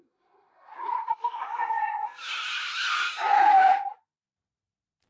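Car tyres squealing as a car brakes hard and skids to a stop: a wavering squeal joined by a rush of skidding noise, loudest about three and a half seconds in, then cut off suddenly.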